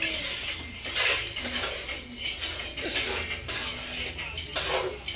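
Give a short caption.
Irregular clinks and knocks.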